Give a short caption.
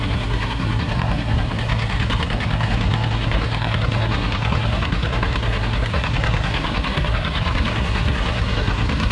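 Vintage farm tractor engine running steadily under load while pulling a weight-transfer sled, with a constant low hum.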